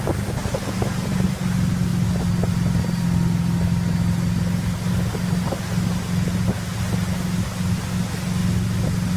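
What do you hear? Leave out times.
Motorboat engine running steadily at towing speed, with the rush of the churning wake and wind buffeting the microphone.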